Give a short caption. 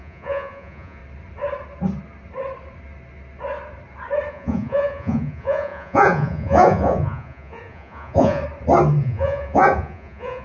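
A dog barking over and over.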